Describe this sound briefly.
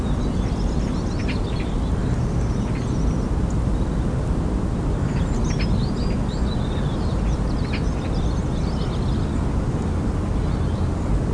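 Outdoor countryside ambience: birds calling and chirping in short, scattered bursts over a steady low rumble.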